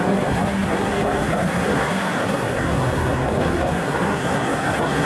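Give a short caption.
JR KiHa 110-series diesel railcars pulling in along a station platform.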